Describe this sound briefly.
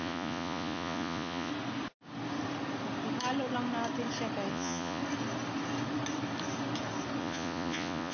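A spoon stirring thick tomato sauce in a stainless-steel pot, with faint scrapes and clinks against the pot over a steady low hum.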